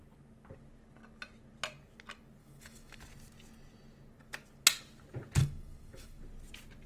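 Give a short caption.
Trading cards and their plastic packaging handled at a desk: scattered rustling, crinkling and light clicks.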